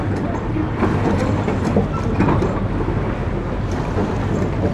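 Outdoor river ambience dominated by wind noise on the microphone, with a low steady hum underneath.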